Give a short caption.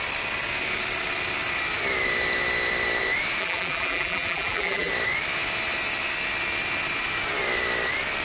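An electric drill bores into a concrete wall footing. It runs continuously.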